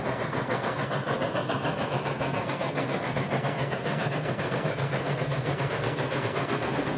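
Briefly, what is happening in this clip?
Steam train passing close by, the locomotive working and its cars rolling over the rails.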